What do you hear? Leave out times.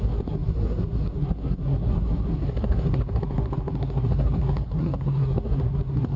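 Robinson R44 Clipper II helicopter in flight, heard from inside the cabin: its six-cylinder piston engine and rotors make a loud, steady drone with a strong low hum.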